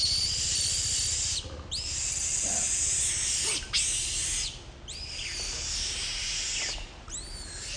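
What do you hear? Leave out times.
Baby macaque crying: a run of short, high-pitched, arching screams, repeated again and again with brief breaks.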